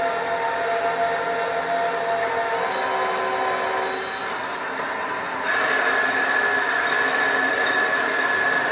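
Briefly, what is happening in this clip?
Cordless drill drilling out aluminium rivets in an aircraft wing spar.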